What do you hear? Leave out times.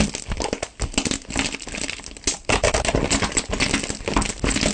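Slime being squeezed and pressed close to the microphone, giving a dense run of many small clicks and pops.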